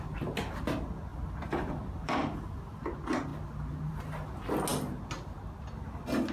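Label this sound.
tools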